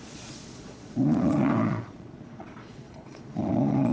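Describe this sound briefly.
A dog growling in play while tugging on a rope toy.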